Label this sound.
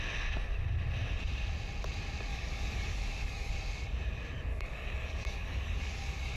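wind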